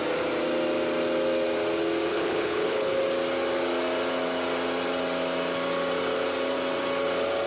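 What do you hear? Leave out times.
Bosch electric pressure washer (jet service pump) running with a steady motor hum and water-jet hiss as it sprays an AC coil.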